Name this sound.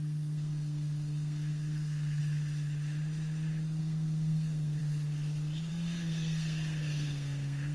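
jet ski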